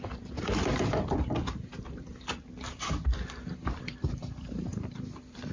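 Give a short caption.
A six-month-old tabby-and-white cat close to the microphone.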